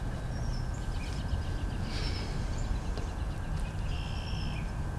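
Birds chirping and trilling in short scattered phrases over a steady low background rumble.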